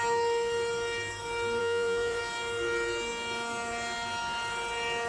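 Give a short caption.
CNC router's 9 kW HSD air-cooled spindle routing wood, a loud steady high whine with a stack of overtones.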